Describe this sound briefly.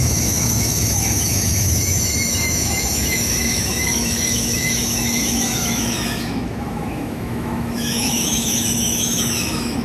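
N700S Shinkansen train running into the platform and slowing, its wheels rumbling on the rails.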